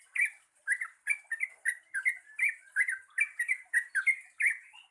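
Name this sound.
bulbul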